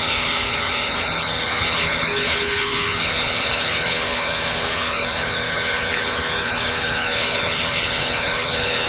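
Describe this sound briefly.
Electric toothbrush motor buzzing steadily as it vibrates one end of a stretched elastic cord, setting up standing waves in it.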